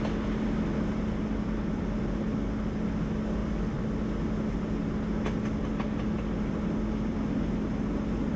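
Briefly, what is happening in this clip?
KiwiRail diesel-electric locomotives hauling a coal train, their engines running at a steady drone over a low rumble.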